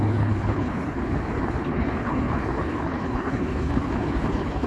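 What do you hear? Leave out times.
Steady low rumble of distant traffic.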